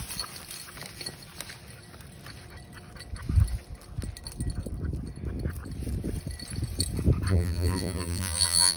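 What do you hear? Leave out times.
Footsteps swishing and crunching through tall, dry grass, with irregular crackles.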